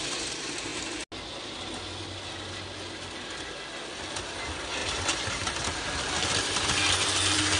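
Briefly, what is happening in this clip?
Märklin HO model train running on its track: the F7 diesel locomotives' motor and gears whirring along with the wheels of the freight cars on the rails.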